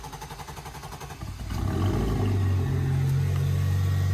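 Car engine running with the rear wheels lifted on jack stands, as the newly fitted differential is tested. It runs with an even pulse at first, then picks up about two seconds in and holds a steady, louder low hum.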